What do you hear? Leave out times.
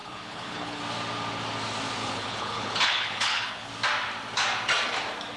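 Metal clanking as an engine is hoisted out of a car on a chain hoist.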